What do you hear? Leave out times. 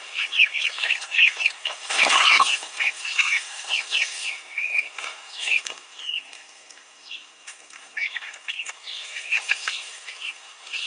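A flock of brown leghorn hens calls and clucks continuously in short, high notes. About four brief, louder bursts of rustling stand out.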